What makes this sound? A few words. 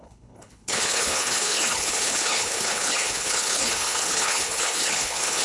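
engine cranking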